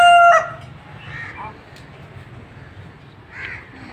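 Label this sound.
rooster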